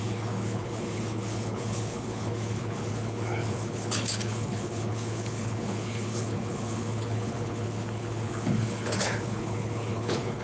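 Cloth rubbing over the metal housing of a compressor's oil bath air filter, with a few sharp clinks and knocks against the metal, one about four seconds in and a couple more around nine seconds in, over a steady low hum.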